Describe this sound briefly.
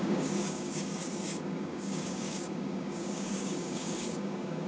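Airbrush spraying paint in short on-and-off bursts of hissing air.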